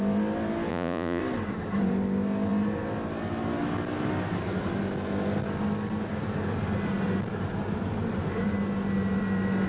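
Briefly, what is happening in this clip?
Porsche Carrera GT's 5.7-litre naturally aspirated V10 heard from inside the cabin under way.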